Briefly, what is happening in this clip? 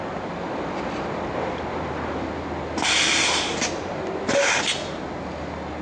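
Compressed air hissing in short bursts from the exhaust ports of a double-solenoid 5-way 2-position NAMUR valve as its manual override is pressed and the pneumatic actuator shifts, the exhaust passing through a newly fitted flow control.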